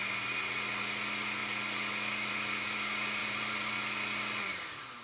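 Oster countertop blender motor running at a steady high speed, churning water and dish soap in its jar to clean it. About four and a half seconds in it is switched off and its pitch falls as it spins down.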